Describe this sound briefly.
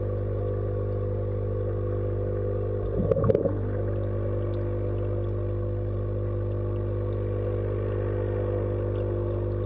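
Steady mechanical hum made of several steady tones, heard through the water of a fish tank.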